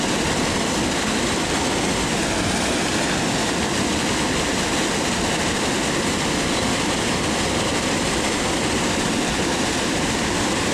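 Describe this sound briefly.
Water pouring over a small concrete spillway and churning white in the pool below, a steady, even rush with no break.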